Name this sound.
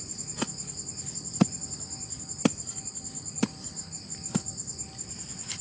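digging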